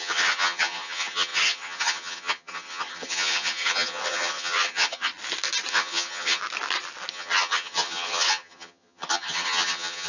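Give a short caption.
Inflated latex twisting balloons squeaking and rubbing against each other as hands squeeze and push a leftover balloon end into the body of a balloon figure. A busy, irregular run of short rubbing squeaks.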